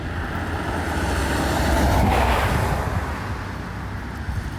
Sound effects > Vehicles
Car driving in Tampere. Recorded with iphone in fall, humid weather.
auto, car, city, field-recording, street, traffic